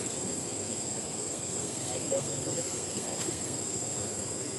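Outdoor ambience: insects trilling on one constant high note over a steady rushing background, with faint voices.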